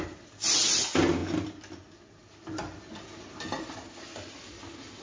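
Metal ladle stirring chicken curry in a hot steel pot on a gas stove: a short loud burst of sizzling just over half a second in, then several scraping strokes of the ladle against the pot over a faint continuing sizzle.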